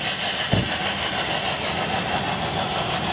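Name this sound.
steam locomotive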